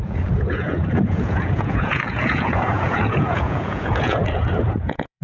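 Strong typhoon wind buffeting the microphone over choppy sea, with waves washing against a small outrigger boat. The sound cuts out for a split second about five seconds in.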